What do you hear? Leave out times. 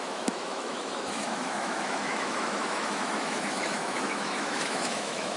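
Steady, even outdoor background hiss with a few faint clicks and taps.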